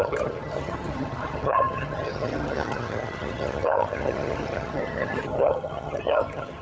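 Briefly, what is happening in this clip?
Sea lions barking.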